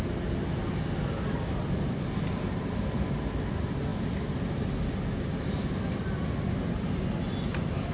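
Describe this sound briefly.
Cabin sound of an HCMT electric suburban train slowing along a station platform: a steady rumble of wheels and running gear.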